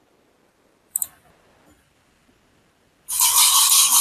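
A quick double click about a second in, likely a computer mouse button, then from about three seconds in a loud, scratchy rustling noise that continues.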